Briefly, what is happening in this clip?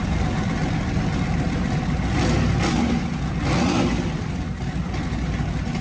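Turbocharged small-block Chevy V8 running on E85, freshly fitted with a Comp Cams 280HR hydraulic roller cam, starting up from cold.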